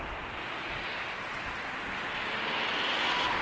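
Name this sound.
jet engine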